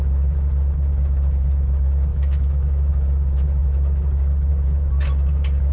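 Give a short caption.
Old side-loader log truck's engine idling with a steady low rumble.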